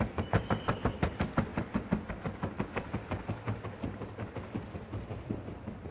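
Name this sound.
horse hooves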